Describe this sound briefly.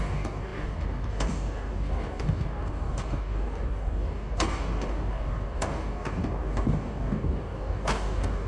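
Long women's doubles badminton rally.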